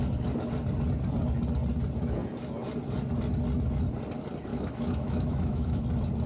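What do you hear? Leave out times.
Race vehicle engines running loudly in the salt-flat staging lane.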